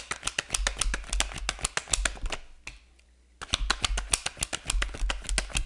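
Tarot cards being shuffled by hand in a rapid run of papery clicks. They stop briefly about three seconds in, then start again.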